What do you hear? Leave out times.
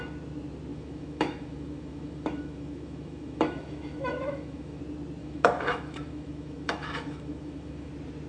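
Metal icing knife spreading cream cheese frosting on the sides of a cake.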